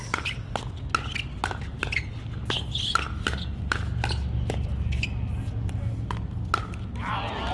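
Pickleball paddles hitting a plastic pickleball back and forth in a fast volley exchange at the net, a sharp pop every half second or so. A voice cries out near the end as the rally stops.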